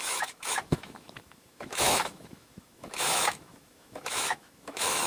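Industrial lockstitch sewing machine running in several short stop-start bursts, each under a second, while piping is stitched onto a fabric edge.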